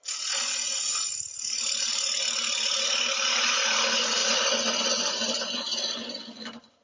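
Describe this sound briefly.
Turning gouge cutting into the face of a sycamore platter spinning on a wood lathe, hollowing out the centre, with a steady hum from the lathe underneath.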